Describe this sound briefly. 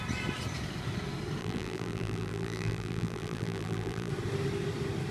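Small submersible electric water pump running in a tub of water: a steady low hum.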